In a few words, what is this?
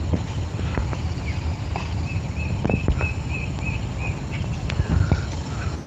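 outdoor ambience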